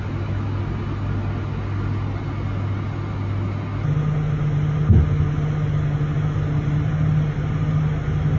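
Steady electrical hum of a pizza vending machine's cooking and cooling units. About three and a half seconds in it steps up to a slightly higher, louder hum that drops back near the end. One sharp thump comes about halfway through.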